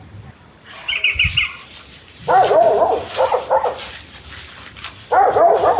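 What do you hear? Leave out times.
A dog barking in several bouts of a few barks each.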